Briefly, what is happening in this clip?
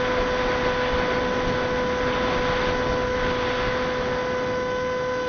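Bixler 1 RC plane's electric motor and pusher propeller whining at a steady pitch over a rush of air.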